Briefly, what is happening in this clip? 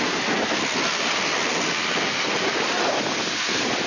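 A wheat field burning: a steady rushing noise of the fire and wind on the microphone, with a few faint voices calling now and then.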